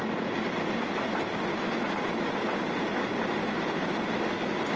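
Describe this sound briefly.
Cabin noise of a Boeing 737-800 heard from a seat over the wing during the last of final approach and the landing: a steady roar of airflow and its CFM56 engines, with two thin high whine tones over it. It stays even throughout, with no marked change as the aircraft comes down onto the runway.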